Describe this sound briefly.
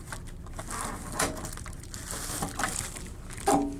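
Plastic bubble wrap crinkling and rustling as it is handled.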